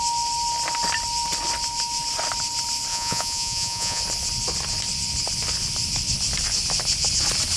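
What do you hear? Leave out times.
A loud, steady, high-pitched shrilling of insects that slowly grows louder.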